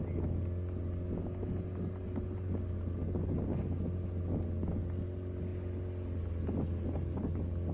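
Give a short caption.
A small fishing boat's engine running steadily with a constant low hum, while irregular knocks and rustling come from catch and gear being handled on deck.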